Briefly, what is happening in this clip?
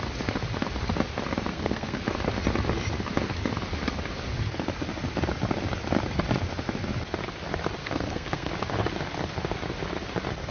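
Rain falling steadily, a dense patter of drops.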